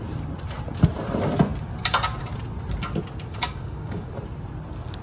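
Clicks and knocks of a socket wrench and hand tools at the oil drain bolt under the truck: one sharp knock about half a second in, then a run of scattered clicks, over a steady low hum.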